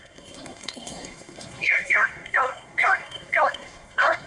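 Beagle barking: a quick run of about six short barks, each dropping sharply in pitch, starting about two seconds in.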